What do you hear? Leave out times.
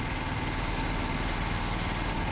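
Go-kart's small engine idling steadily.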